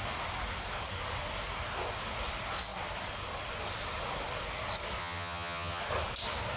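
Steady hiss of gentle rain, with a bird giving several short, falling chirps. The loudest comes about two and a half seconds in and near the end.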